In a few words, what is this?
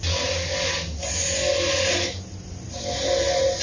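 bench grinder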